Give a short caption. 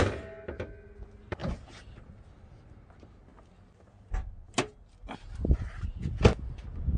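Car body panels being shut and opened on a Mitsubishi Evo VII.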